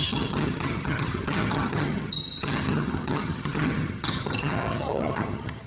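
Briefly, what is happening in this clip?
Basketballs dribbled on a hardwood gym floor: a rapid, irregular run of sharp bounces.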